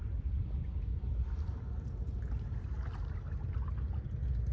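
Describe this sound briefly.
Canoe being paddled on calm water: faint splashes and drips from the paddle strokes, under a steady low rumble.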